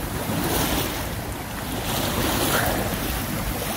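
Wind buffeting the microphone over the steady wash of water along the hull of a J133 sailboat running under spinnaker.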